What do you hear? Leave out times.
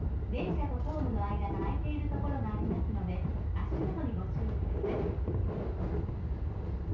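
Commuter electric train running, heard from the driver's cab: a steady low rumble of wheels on rail.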